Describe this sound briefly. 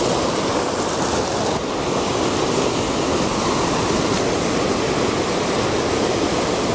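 Ocean surf breaking and washing over lava rocks, a steady rush of water.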